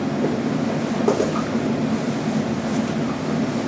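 Steady room noise from the classroom's ventilation, with a faint short marker stroke on the whiteboard about a second in.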